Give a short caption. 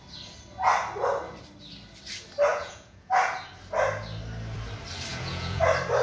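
A dog barking repeatedly, short barks often in close pairs, about eight in all.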